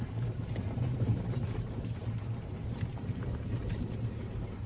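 Steady low engine hum and tyre rumble from inside a vehicle's cabin as it drives slowly over snow-covered lake ice.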